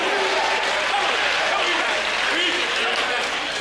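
A congregation applauding steadily, with a few voices calling out faintly over the clapping.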